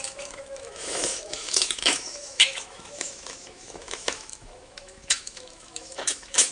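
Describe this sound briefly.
Close-miked eating sounds: chewing and lip-smacking of hand-eaten chicken biryani, with many short, sharp clicks and the squish of rice being mixed by hand.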